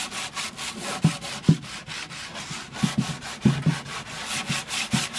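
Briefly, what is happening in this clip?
Hand sanding a painted wooden cabinet top with a sanding sponge, quick back-and-forth scraping strokes scuffing the old purple paint before repainting.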